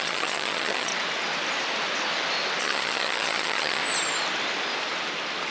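Steady, even rush of running water from a waterfall stream.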